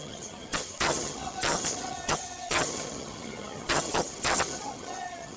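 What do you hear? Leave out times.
Fireworks going off: a quick, irregular series of about a dozen sharp bangs, some in close pairs.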